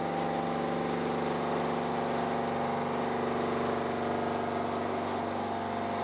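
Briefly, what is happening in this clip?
Milling machine with its head tilted, an end mill cutting a tooth gash into a steel flywheel ring gear: a steady, loud run with several held tones. The cutter is working through teeth that were welded up in an earlier repair.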